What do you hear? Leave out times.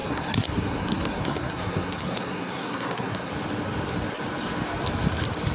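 Clear plastic wrapper crinkling and crackling as fingers peel it off a new 9-volt battery, with many small sharp crackles throughout.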